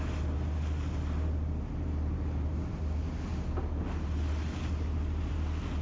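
Wind buffeting the microphone on a fishing boat in stormy weather, with wave noise swelling every second or two over a steady low drone from the boat.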